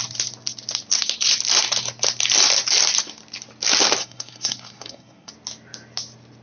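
A hockey trading-card pack wrapper being torn open and crinkled. A dense run of crackling rustles lasts about four seconds, thins to a few last crinkles and stops, over a faint steady hum.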